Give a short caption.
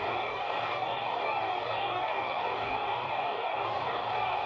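Steady mechanical whine from an RC dump truck while its tipper bed slowly raises.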